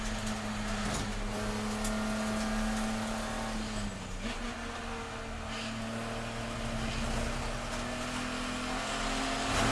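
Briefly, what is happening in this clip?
Engine of a BMW E46 Spec E46 race car heard from inside the cockpit. It runs steadily in fourth gear under part throttle, with road and tyre noise, and its pitch drifts slightly up and down.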